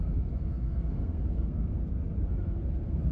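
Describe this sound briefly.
Steady road and engine rumble heard inside the cabin of a car moving at speed.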